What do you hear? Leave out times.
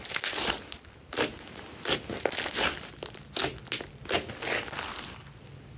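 Hands kneading and squeezing a large lump of glossy slime mixed with small beads, giving irregular sticky pops and crackles, with two short lulls along the way.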